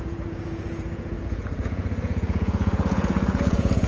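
A small motorcycle engine running with a fast, even putter, growing steadily louder as it draws near.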